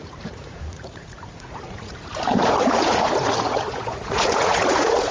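Water splashing and sloshing against the side of a boat as a white sturgeon is hauled up out of the river. It comes in two bursts, one about two seconds in and another near the end.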